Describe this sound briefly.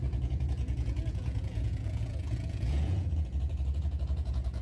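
Drag truck's 440 big-block V8 running.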